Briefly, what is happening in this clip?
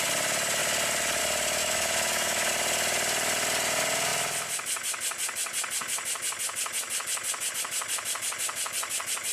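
Circa-1896 single-cylinder model steam engine running fast under test.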